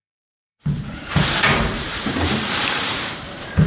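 Pre-taped thin plastic masking film rustling and crinkling as it is pulled and smoothed over kitchen cupboard doors, starting abruptly just under a second in and coming in swells, with a couple of sharp ticks.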